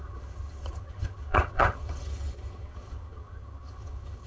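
Panini Prizm basketball trading cards being handled and flipped, with a faint rustle and two sharp snaps close together about one and a half seconds in.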